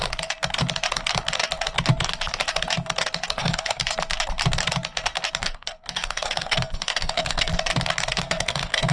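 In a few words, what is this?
computer keyboard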